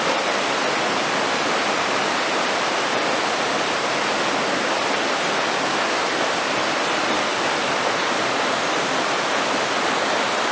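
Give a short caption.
Waterfall in heavy flow after a hurricane, rushing steadily.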